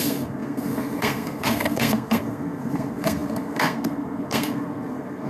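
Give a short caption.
A knife slicing jellied cranberry sauce on a plate, its blade clicking against the plate about a dozen times at irregular intervals.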